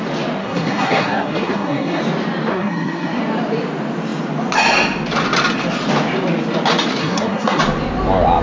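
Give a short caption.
Steady din of a busy commercial kitchen during service, with faint voices in the background.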